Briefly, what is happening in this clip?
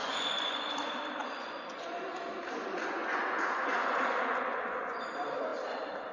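Table tennis rallies: the ball clicking back and forth off the bats and the table in a large sports hall, with voices in the background.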